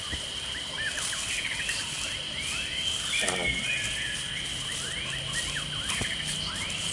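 Jungle-style nature ambience: a steady high insect drone under many short, repeated chirping calls, with one lower animal call about three seconds in.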